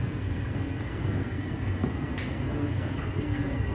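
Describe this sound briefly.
TTC subway train running, heard from inside the car: a steady low rumble.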